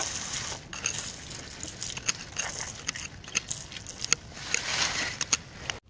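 A thin jet of water spraying onto rock and an embedded agate, hissing and spattering, with many small crackling ticks as it washes over gritty stone. The sound cuts off abruptly about six seconds in.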